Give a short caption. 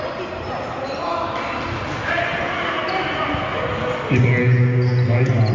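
Basketball being dribbled on a gym floor during play, with players' voices calling out across the hall.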